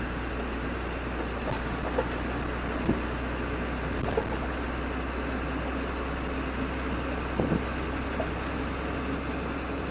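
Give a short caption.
Goods truck driving on a motorway, heard from inside the cab: steady engine and road noise with a few sharp knocks from the cab.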